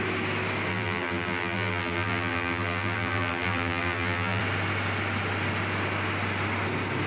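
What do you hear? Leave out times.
Six-cylinder Fiat diesel engine of a combine harvester converted into a wheat straw chopper, running steadily with a constant low drone.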